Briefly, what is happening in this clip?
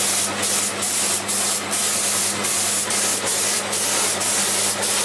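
A sanding block rubbed over a primed motorcycle side cover.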